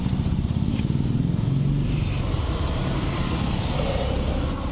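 A motor vehicle's engine running, a steady low rumble with a fast even pulse that eases a little near the end.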